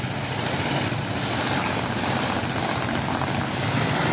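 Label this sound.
motorcycle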